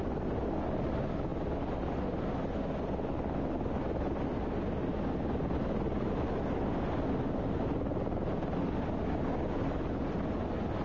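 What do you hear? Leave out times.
Helicopter's engine and rotor running loud and steady in a low hover, heard through the open cabin door with heavy wind buffeting on the microphone.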